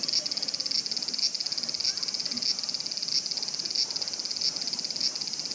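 Cicadas singing in the trees: a steady, high-pitched pulsing buzz that swells in a louder beat a little under twice a second.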